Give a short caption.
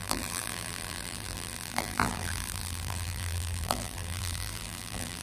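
Raw prawns sizzling in hot oil in a stainless steel frying pan as they are stirred through a masala with a metal spoon.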